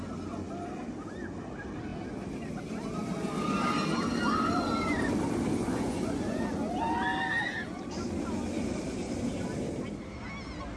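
Steel roller coaster train running past on its track with a continuous rumble, loudest from about three and a half to seven and a half seconds in as it passes close. Riders' short screams rise and fall over it.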